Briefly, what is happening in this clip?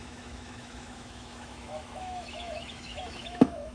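Birds chirping outdoors in repeated short phrases, some low-pitched and some high, through most of the stretch.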